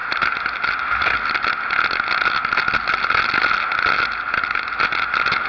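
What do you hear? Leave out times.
Storm wind and rain rushing over a camera mounted outside a moving pickup truck in a hurricane: a loud, steady, unbroken hiss with no engine note standing out.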